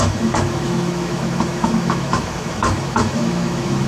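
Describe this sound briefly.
Screwdriver clicking and tapping against small screws as they are turned hand-tight into a graphics card's cooler: two pairs of sharp clicks with a run of lighter ticks between them. A faint steady hum runs underneath.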